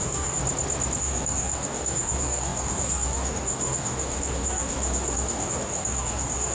Night outdoor city with crickets Noche en exterior en la ciudad con grillos
Outdoor ambience with crickets by the night
ambiente, city, ciudad, crickets, exterior, grillos, Night, noche, outdoor